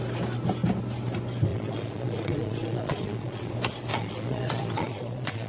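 Hard plastic knocks and clicks, about eight of them, as the air intake duct and air cleaner box are pushed back into place in the engine bay, over a steady low hum.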